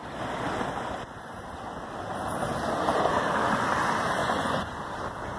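Road traffic: a vehicle passing on the street, its tyre and engine noise swelling to a peak and then dropping away about five seconds in.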